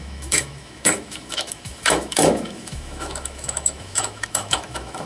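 Sharp metal clicks and clacks from a torque wrench and a small bench vise being handled. A few spaced clicks come first, the two loudest knocks about two seconds in, then a run of lighter, quick ticks.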